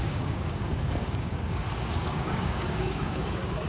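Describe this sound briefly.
Steady low rumble of outdoor background noise.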